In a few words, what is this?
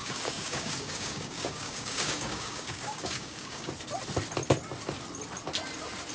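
plastic tarp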